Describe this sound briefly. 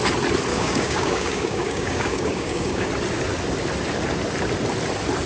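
Shallow stream running steadily over stones.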